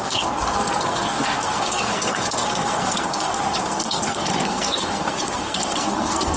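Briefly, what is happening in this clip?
Small songbirds giving short, scattered chirps and calls at a feeder, over a steady rushing background noise.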